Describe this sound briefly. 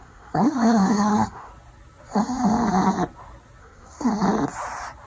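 A dog vocalizing while being petted.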